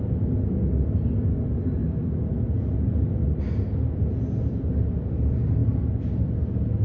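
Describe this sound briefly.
Military jet aircraft rumbling overhead.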